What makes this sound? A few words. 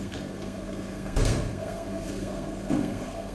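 door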